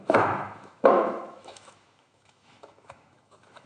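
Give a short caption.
A small cardboard product box being opened by hand: its outer part slid off with a few short scraping, rustling sounds.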